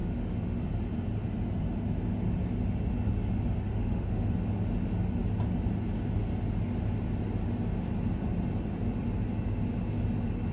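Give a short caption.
Steady low rumble of background noise.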